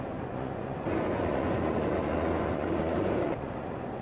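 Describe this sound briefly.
Steady driving noise of the Mercedes-Benz Future Truck 2025 on the road, a drone with faint held tones.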